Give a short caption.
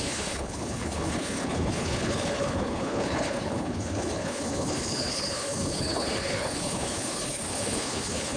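Loud, steady rumble of a CSX double-stack intermodal freight train's container cars rolling past close by at speed, with steel wheels squealing on the rail and a rapid clicking from the wheels.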